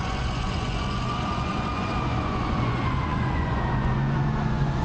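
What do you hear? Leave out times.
Fire engines passing slowly, their diesel engines running steadily.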